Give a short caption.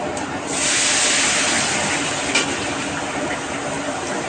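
Thin matchstick potato strips dropped into a large iron wok of hot oil.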